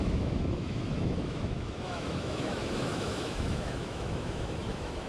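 Sea surf washing in steadily under wind rumbling on the microphone, with a wave surging in a little over two seconds in.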